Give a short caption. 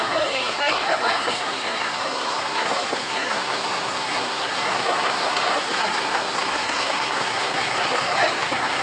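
A small truck's engine running steadily under many voices talking at once.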